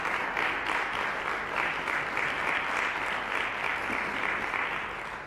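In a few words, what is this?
audience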